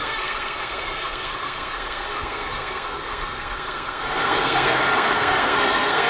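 The SECR O1 class steam locomotive No. 65 hisses steadily while standing, as steam escapes. The hiss grows louder about four seconds in.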